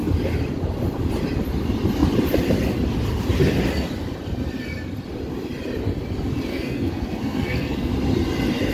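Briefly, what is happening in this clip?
Double-stack intermodal container train of well cars passing close by: a continuous rumble of steel wheels on the rails that swells and eases, with frequent clicks and knocks as the wheels cross rail joints.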